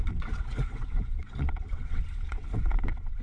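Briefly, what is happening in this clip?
Lake water slapping and splashing against the nose of a stand-up paddleboard as it is paddled through light chop, heard close up at the waterline with a heavy low rumble of water and wind.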